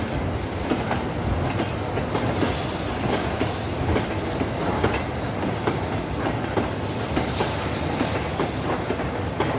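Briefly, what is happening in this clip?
A long goods train of four-wheeled wagons and tank wagons rolling past, its wheels clicking and clattering over the rail joints with a steady rumble underneath.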